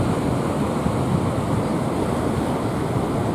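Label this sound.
surf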